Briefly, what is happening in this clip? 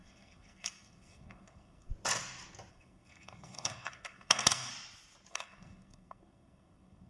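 Irregular plastic clicks and short rattles of a cassette being handled and loaded into a Denon DR-M10HX cassette deck, its cassette door snapping open and shut.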